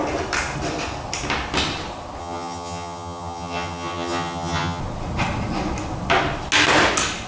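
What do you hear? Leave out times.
Small clicks, scrapes and rustles of kit parts being handled as spacers are screwed onto perforated panels.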